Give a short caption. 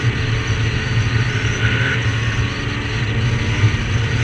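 Two-stroke Ski-Doo snowmobile engine running at speed under a rider's throttle, its pitch rising and falling as the throttle changes.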